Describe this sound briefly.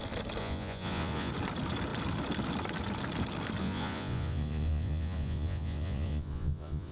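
Sailboat under way in strong wind.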